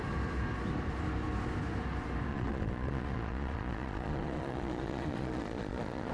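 Steady low rumble of a distant vehicle, with a faint hum coming in about four seconds in.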